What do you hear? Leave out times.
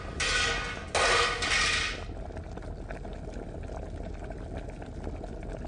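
Large aluminium stockpot boiling hard on a gas burner, steam rushing out.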